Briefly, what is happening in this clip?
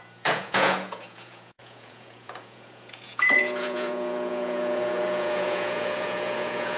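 A countertop microwave oven: clicks and knocks as the door is shut and the keypad pressed.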